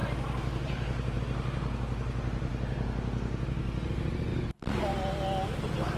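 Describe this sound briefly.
Yamaha MT-07's 689 cc parallel-twin engine idling steadily.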